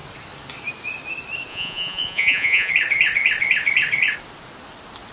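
A bird singing: a run of short notes that slowly climb in pitch and grow louder, then about nine louder, rapidly repeated notes that stop after about four seconds.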